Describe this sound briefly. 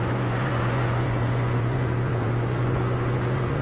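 A boat's outboard motor running steadily at speed with a constant hum, pushing a small boat upriver.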